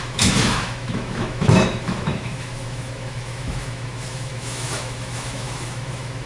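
Parts and packaging being handled: rustling and a few knocks, with the loudest thump about one and a half seconds in, then only a low steady hum.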